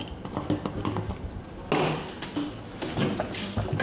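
Small clicks and knocks of a coffee jar, cups and a flask being handled on a counter, with one sharp knock about two seconds in.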